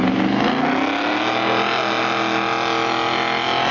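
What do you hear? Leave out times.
Engine of a pulling truck or tractor under heavy load as it drags the weight sled, its pitch rising and falling as the revs surge.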